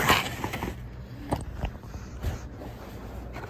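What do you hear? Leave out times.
Handmade paper bus models being pushed and scraped across a fabric surface and handled.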